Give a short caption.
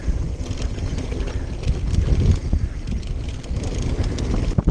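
Mountain bike riding fast down a loose dirt trail: wind rushing over the microphone, tyres crunching over the dirt, and the bike's chain and parts clattering over bumps, louder and quieter as the speed changes.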